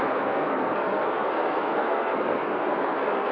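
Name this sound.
wind noise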